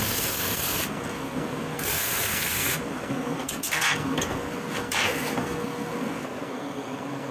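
Arc welding on steel profile pipe in short bursts: two welds of about a second each, then a few shorter ones, each a loud hiss over a steady background hum.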